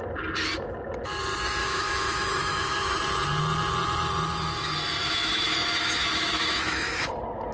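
Small electric motor and gears whining steadily, cutting out briefly twice near the start and once near the end.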